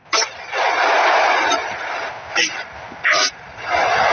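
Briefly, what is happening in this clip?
Radio static hiss that cuts in and out abruptly, with short louder blips, like a spirit box sweeping through stations.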